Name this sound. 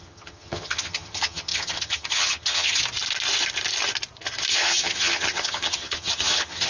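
trading cards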